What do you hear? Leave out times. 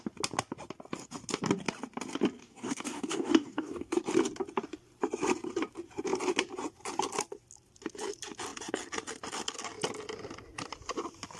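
Scissors cutting through a thin plastic soda bottle.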